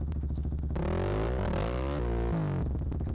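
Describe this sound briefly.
KTM dirt bike engine running loud under load, revving up and down as the throttle opens and closes on a rough trail climb. Frequent clattering knocks from the bike and mount jolting over the rocky ground.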